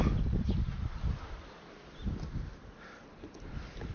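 Wind buffeting the camera microphone, a heavy low rumble for about the first second and a half that then drops to lighter gusts.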